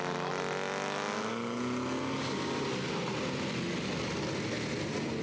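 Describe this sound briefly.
Sauber Mercedes C9's turbocharged 5.0-litre V8 at low revs.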